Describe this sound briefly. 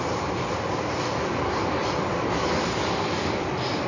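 MTR M-Train electric multiple unit running at speed, heard from inside the car as a loud, steady rumble of wheels and motors.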